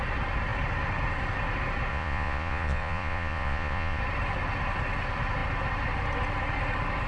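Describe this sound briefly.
Steady rushing noise inside a vehicle cab with a CB radio switched on.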